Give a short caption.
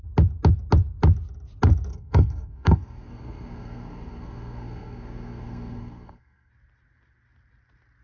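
Rubber mallet driving a decorative hammered-metal clavo nail into a cedar shutter's cross member.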